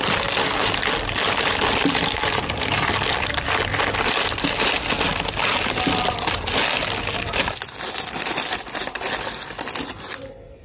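Plastic biscuit packet crinkling as it is handled and torn open, with two louder rips about halfway through. The crinkling dies away in the last few seconds.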